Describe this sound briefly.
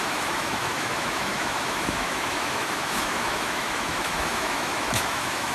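Steady rushing of a stream running over rocks.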